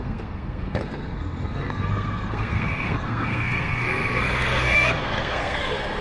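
A motor whine that builds and rises in pitch over a few seconds, then cuts off abruptly about four and a half seconds in.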